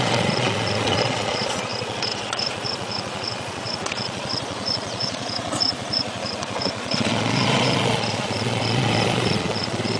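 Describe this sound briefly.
ATV engine running at a distance.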